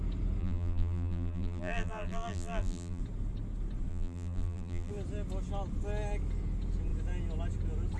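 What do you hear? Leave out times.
Volvo semi-truck's diesel engine running at low revs as the loaded-off tractor-trailer pulls away slowly, a steady low rumble.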